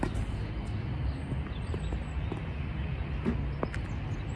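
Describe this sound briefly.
Tennis racket striking balls fed by a ball machine.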